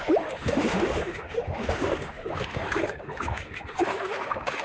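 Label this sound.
lapping water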